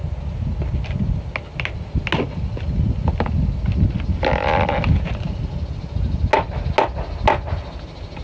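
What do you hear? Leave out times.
Rotted wooden window trim boards being pried and pulled loose: repeated sharp cracks, knocks and splintering of wood.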